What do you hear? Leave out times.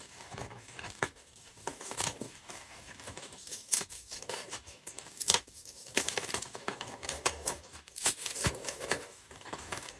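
Blocks of dyed gym chalk crushed and crumbled by hand: a steady run of irregular dry crunches and crackles as the blocks break and powder falls.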